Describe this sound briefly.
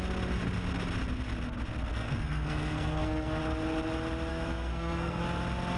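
Car engine running hard on a race track, heard through heavy wind buffeting on an outside-mounted camera.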